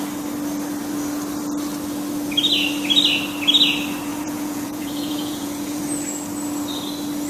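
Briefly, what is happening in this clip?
Songbirds singing.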